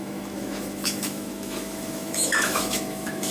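A cat reaching up and pawing at a wooden door, with a few brief scuffing sounds; the loudest comes about two and a half seconds in. A steady low hum runs underneath.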